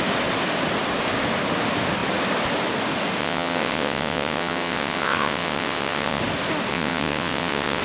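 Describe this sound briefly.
Steady rushing noise of strong coastal wind and surf, with the wind buffeting the microphone.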